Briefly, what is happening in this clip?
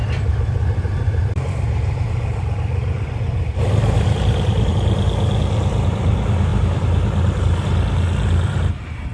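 Diesel locomotive engine running with a steady low rumble.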